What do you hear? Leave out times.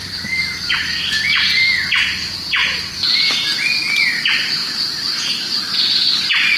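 Birds calling with many short, sharp whistled notes and some warbling phrases, repeated throughout, over a steady high-pitched drone of insects.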